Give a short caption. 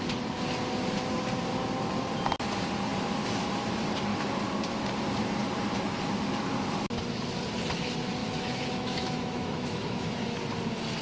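A fire engine's engine running steadily at pumping speed to feed the hose lines, a constant droning hum, over the rushing hiss of hose streams and the burning fire.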